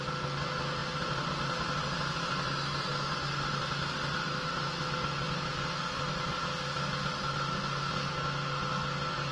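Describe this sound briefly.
Pressure washer engine running steadily, with an even hiss of water spray over it.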